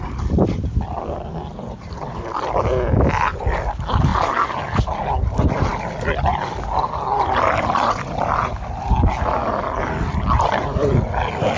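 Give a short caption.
Rottweilers play-fighting: near-continuous rough, wavering growling from the wrestling dogs, broken by a few sharp thumps from the scuffle.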